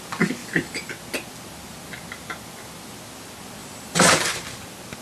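Light handling clicks and rustles of items being unpacked, then a short breathy laugh about four seconds in.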